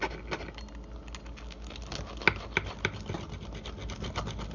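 Wheel pizza cutter rolling through a baked stuffed-crust pizza: a run of small irregular crackles and scrapes, with a couple of sharper clicks about halfway through.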